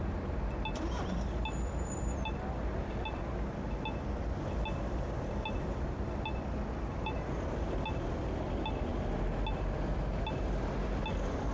Sint-Jans-Molenbeek, Belgium - Brussels traffic light bleeps
One of the most noticeable sound of Brussels are the traffic light bleeps, which play fast when you can cross and slow when you cannot. There loudness responds to noise. A loud sound increases the volume, which reduces again when it is quieter.
Molenbeek-Saint-Jean, Belgium, 15 February 2016, ~10:00